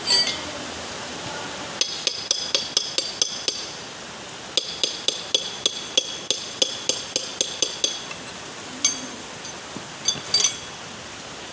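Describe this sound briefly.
Rapid metal-on-metal tapping.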